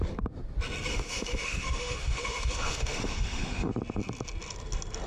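Spinning reel's drag buzzing as a hooked ray pulls line off it for about three seconds, then stops sharply. A run of quick clicks follows, with wind rumbling on the microphone.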